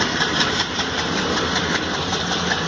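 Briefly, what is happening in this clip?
Passenger coaches rolling slowly past, their wheels clicking over rail joints.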